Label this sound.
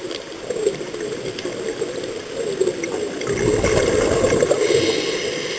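scuba bubbles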